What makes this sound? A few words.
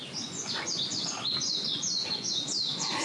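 bird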